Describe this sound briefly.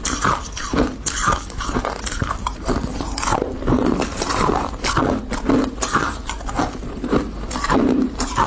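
Refrozen freezer frost being bitten and chewed.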